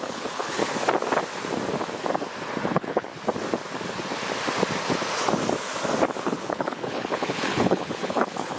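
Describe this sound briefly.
Lake Superior waves breaking steadily on a rocky, pebbly shore, with wind buffeting the microphone.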